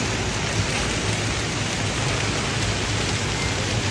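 Heavy hail and rain pelting down in a steady, dense patter.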